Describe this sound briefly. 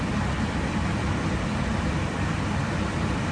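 Steady in-flight noise heard from inside an aircraft at cruise: a constant rush of airflow with a low engine drone, unchanging throughout.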